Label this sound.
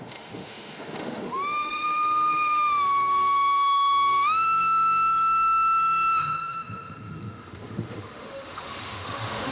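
steam whistle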